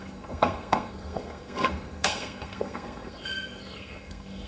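Metal ladle clinking against an aluminium pot and a ceramic bowl as soup is ladled out: several sharp knocks in the first two and a half seconds.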